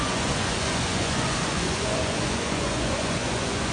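Water streaming down artificial rockwork in a waterfall feature, a steady, even rushing hiss.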